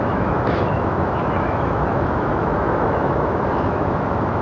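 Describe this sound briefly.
Steady outdoor background rumble with faint, scattered bird chirps over it.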